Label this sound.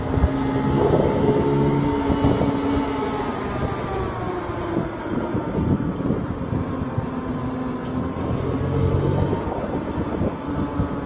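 motorcycle engine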